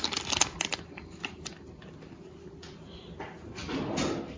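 Paper butter wrapper crinkling as softened butter is squeezed out of it into a bowl of flour: a few quick crackles in the first second, then faint handling rustle.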